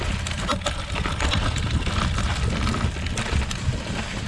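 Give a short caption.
Bicycle rolling over sandy, packed ground: a steady low rumble with a few sharp clicks and rattles as it jolts over bumps.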